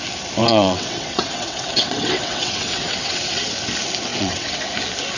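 Spice paste sizzling in hot oil in a large metal kadai, with a steady hiss, while a flat metal spatula stirs it and scrapes the pan with a few sharp clicks. The masala is being fried down (koshano) for a fish curry.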